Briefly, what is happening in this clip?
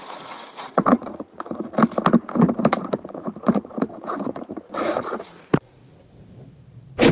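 Close-up food-prep handling sounds: raw peanuts poured from a plastic bag rattle into a plastic storage box, plastic bags crinkle, and produce and lids are set down in plastic containers with sharp knocks. The sounds come in bursts.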